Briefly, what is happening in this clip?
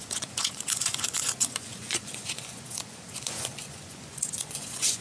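Mostly near silence, broken by faint, irregular small clicks and crinkles: Stampin' Dimensionals foam adhesive pieces being peeled from their backing sheet and pressed onto cardstock.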